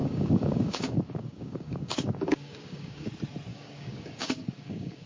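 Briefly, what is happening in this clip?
DCA pneumatic brad nailer firing into wooden slats: about seven sharp shots at uneven spacing, a couple in quick pairs.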